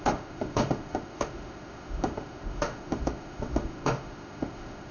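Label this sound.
utility knife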